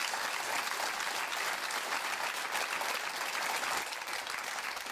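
Audience applauding: dense, steady clapping that thins out in the last second or so.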